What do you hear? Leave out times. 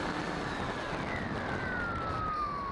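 Onboard sound of a Bixler 2 electric RC plane in flight: air rushing over the camera with the whine of its electric motor and propeller.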